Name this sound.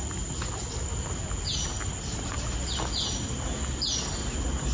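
insects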